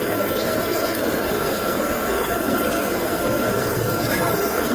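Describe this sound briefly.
Running water trickling and bubbling in a steady, even stream, with a faint steady tone above it.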